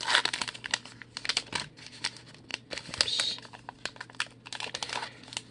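Foil trading-card pack wrapper crinkling while a stack of baseball cards is pulled out and handled, the cards' edges clicking and sliding against each other in a string of small quick ticks.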